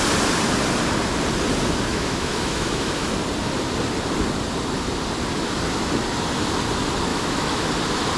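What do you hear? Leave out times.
Ocean surf breaking and washing over rocks: a steady, continuous rush of waves.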